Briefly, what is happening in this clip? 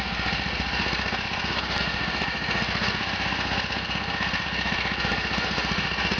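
1980 Yamaha SR500's single-cylinder four-stroke engine idling steadily through its exhaust, running on its first start after fourteen years laid up.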